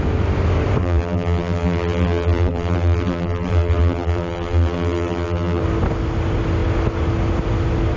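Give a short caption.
Small engine of a homebuilt reverse trike running steadily at road speed under heavy wind noise.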